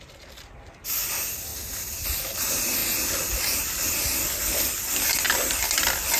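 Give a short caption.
Aerosol spray paint can hissing in three long bursts as paint is sprayed onto a plastic bottle.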